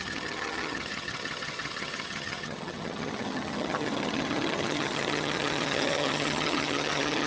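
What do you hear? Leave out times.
David Brown 885 tractor's 2.7-litre three-cylinder diesel engine running just after starting. It runs steadily.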